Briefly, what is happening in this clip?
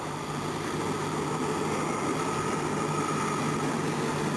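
Miniature live-steam locomotives running on a ground-level track, a steady mechanical running sound with no clear beat.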